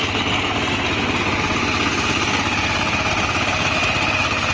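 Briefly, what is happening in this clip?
VST power tiller's engine running steadily while its rotary tiller works through grassy soil.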